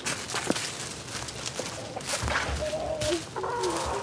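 Hens clucking with a few short calls, over footsteps crunching through dry leaves, plus a low thump about halfway through.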